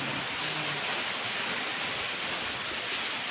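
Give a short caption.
Steady rushing roar of a waterfall, falling water splashing onto the rocks below.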